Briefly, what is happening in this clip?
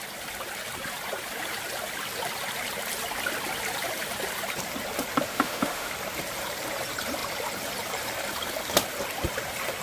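Small mountain stream trickling and running over rocks in a steady hiss, with scattered light clicks and knocks. The water sound changes abruptly in level a few times.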